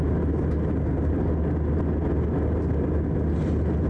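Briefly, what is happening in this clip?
Jet airliner cabin noise in flight: the engines and the rush of air heard from inside the cabin, a steady low drone that does not change.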